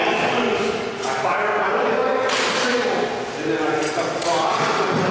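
Several people talking in an echoing hall, with a few sharp knocks, the loudest about two and a half seconds in.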